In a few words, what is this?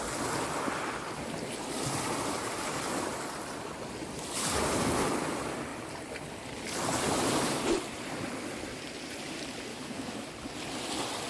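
sea waves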